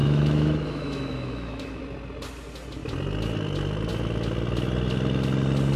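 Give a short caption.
Engine sound of a remote-control John Deere model tractor pulling a loaded low-loader trailer, revving up and down several times in a rising and falling drone.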